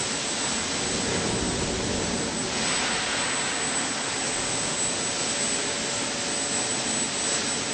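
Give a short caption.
Steady loud noise of factory machinery around a steel-coil feeding line.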